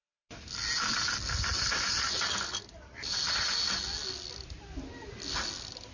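Small DC motor of a homemade electric bicycle driving the front wheel through a chain and sprocket, with a rattling chain and a high motor whine. It runs in about four short goes that start and stop, the first and longest lasting about two seconds.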